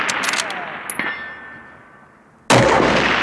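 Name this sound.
rifle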